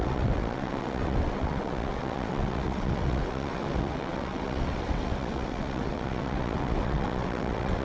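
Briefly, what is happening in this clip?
Wind buffeting the microphone over the steady wash of surf on a sandy beach, with uneven gusts and no distinct events.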